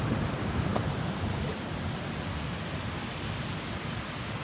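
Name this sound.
ambient noise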